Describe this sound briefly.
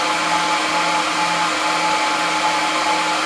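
Cooling fans of an Aruba S3500-48P PoE switch running steadily while it boots: an even whoosh of air with a constant high whine and a lower hum.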